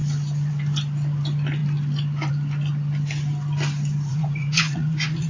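A person chewing a mouthful of food close to the microphone: small irregular mouth clicks and smacks, over a steady low hum.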